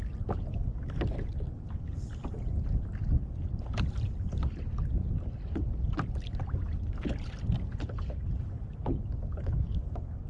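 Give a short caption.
Small waves lapping and slapping irregularly against a kayak's hull, over a steady low rumble of wind on the microphone.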